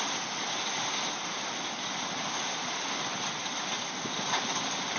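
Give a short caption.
Heavy rain pouring down in strong wind: a loud, steady hiss.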